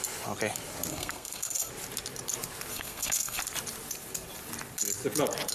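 Poker chips clicking and clinking against each other at the table: an irregular stream of small, sharp clicks.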